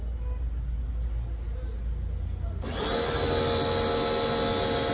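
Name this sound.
pressure washer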